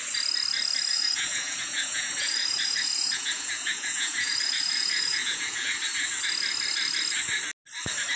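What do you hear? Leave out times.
Night chorus of frogs and insects: dense, fast-pulsing calls under a steady high trill.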